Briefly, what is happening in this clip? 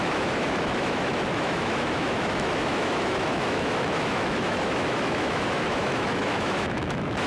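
Motorised hang glider (microlight trike) in flight: its engine and propeller run steadily, buried in heavy wind rush on the microphone, loud and unbroken.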